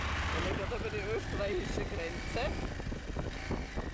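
KTM 790 Adventure's parallel-twin engine idling steadily, then running less evenly from about a second in as the bike moves off. A muffled voice-like sound rides over it for a couple of seconds.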